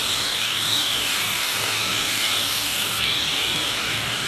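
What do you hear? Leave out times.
Compressed-air paint spray gun hissing as it sprays paint.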